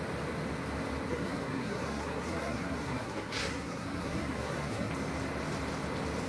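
A heavy engine runs steadily with a constant droning hum. A short hiss cuts in about three seconds in.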